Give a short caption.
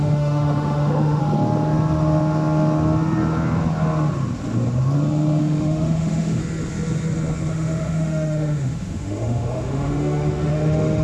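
Motor longboat on a river: rushing rapids water and wind on the microphone.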